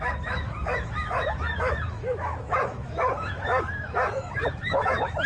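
A team of sled dogs barking and yipping at the start line, many dogs at once in a dense, overlapping chorus of short high calls, the excited din of a team straining to be released.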